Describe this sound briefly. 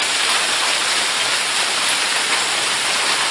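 Steady rain falling, an even hiss with no change.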